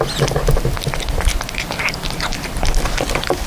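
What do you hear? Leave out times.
A calico cat eating small flaky pieces of fish close to the microphone.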